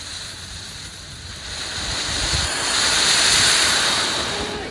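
Ground fountain firework spraying sparks with a steady hiss that swells about halfway through and dies down near the end, with wind buffeting the microphone.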